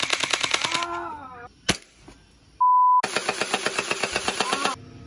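Two rapid bursts of full-auto BB-gun fire, each ending in a man's short cry. A censor bleep sounds between the bursts, and there is a single sharp click after each.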